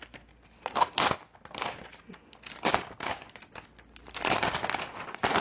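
Clear plastic wrapping crinkling and rustling in irregular bursts as it is peeled off and pulled away from a tablet.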